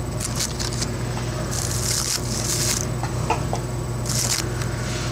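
Hands rustling and brushing through a bouquet of fresh flowers, close to the microphone: a few soft, crisp rustles, the loudest about halfway through.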